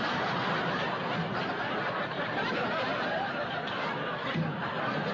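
Audience laughing: one sustained wave of crowd laughter that holds at a steady level for several seconds.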